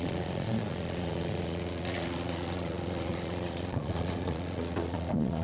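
Spin-dryer motor of a Mika twin tub washing machine running steadily, spinning the water out of the washed clothes. A couple of light knocks come near the end.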